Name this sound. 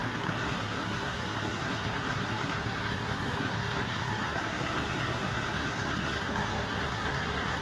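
engine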